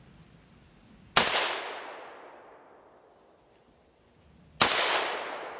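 Two rifle shots from a custom-built AR-15 in .300 Blackout firing hand-loaded rounds, about three and a half seconds apart. Each sharp crack is followed by an echo that dies away over a second or so.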